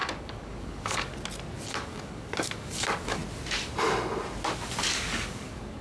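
Paper rustling as a cardboard document folder is opened and its pages leafed through: an irregular string of short, faint crackles, the loudest about halfway through.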